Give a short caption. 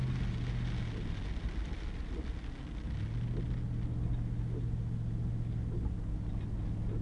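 Pickup truck driving on a wet gravel road, heard from inside the cab: a steady engine hum over tyre and road hiss.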